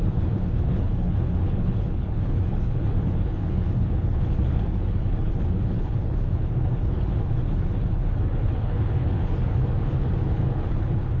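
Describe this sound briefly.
Steady low drone of a loaded Western Star tipper truck's diesel engine and tyres cruising at highway speed, heard from inside the cab, with no change in pitch.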